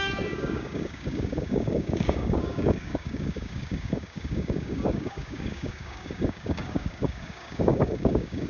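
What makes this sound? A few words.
car horn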